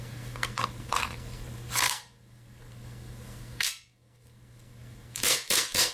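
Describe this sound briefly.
Airsoft pistol being handled, with scattered mechanical clicks and clacks from the gun and its magazine.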